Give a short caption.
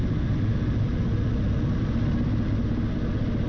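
Ka-52 Alligator attack helicopter in flight: the loud, steady drone of its twin turboshaft engines and coaxial rotors. Its character changes abruptly several times as the recording switches between cockpit and outside microphones.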